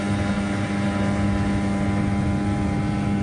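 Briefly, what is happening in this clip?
1982 Evinrude 15 hp two-cylinder two-stroke outboard motor running at a steady cruising speed, pushing an inflatable boat along. Its pitch holds level throughout.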